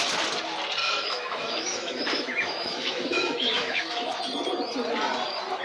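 Caged pigeons cooing in repeated low pulsing calls, mixed with high chirps and whistles from smaller caged birds. There is a short rustle near the start.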